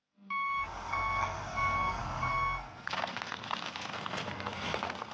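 Truck reversing alarm beeping four times over a low engine rumble, followed by a rattling clatter with sharp clicks.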